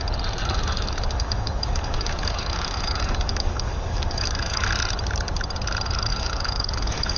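Spinning reel on an ice-fishing rod being cranked in short spells against a heavy hooked lake trout, its gears giving a rapid fine clicking.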